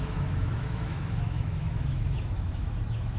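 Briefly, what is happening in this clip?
Small birds chirping again and again in quick short notes over a steady low rumble, like distant traffic.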